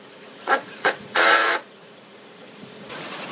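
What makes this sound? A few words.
power tool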